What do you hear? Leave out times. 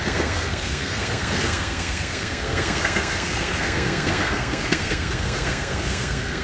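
Norfolk Southern freight train rolling past: a steady rumble of wheels over the rails.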